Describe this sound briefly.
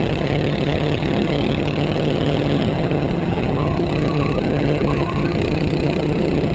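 Racing kart engines running hard in a pack, the pitch of the engine note rising and falling with the throttle through the corners.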